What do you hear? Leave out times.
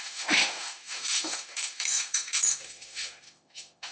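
Scattered clicks, knocks and rustles of kitchen items being handled while a batidora is fetched.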